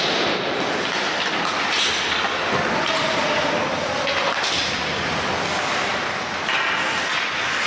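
Hockey game play: a steady din of the rink, with frequent short knocks and clatters from the play.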